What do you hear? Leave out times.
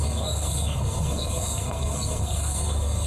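Summer countryside ambience.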